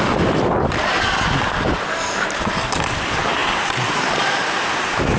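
Ice hockey skate blades scraping and carving the ice in strides, with swooshing surges near the start and again near the end, and a few sharp clacks about two and a half and three and a half seconds in.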